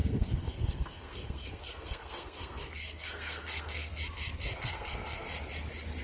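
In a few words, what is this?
cricket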